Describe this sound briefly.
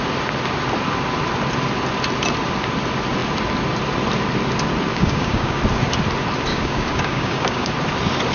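Storm wind buffeting the microphone over a steady hiss of rain.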